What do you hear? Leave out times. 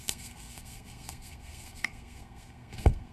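2019 Topps Allen & Ginter baseball cards being flipped through by hand: soft sliding and rubbing of card stock, with a few sharp taps as cards snap against the stack.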